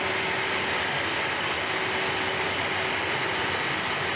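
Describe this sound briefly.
Rotary snow blower truck's diesel engine running steadily under load, with the rushing hiss of its blower throwing snow out of the chute.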